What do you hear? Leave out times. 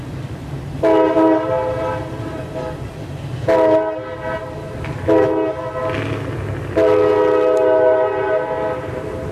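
An approaching diesel locomotive sounds its horn in six blasts.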